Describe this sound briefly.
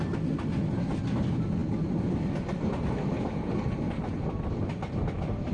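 Moving passenger train: steady rumbling and rattling, with wheels clattering over the rail joints.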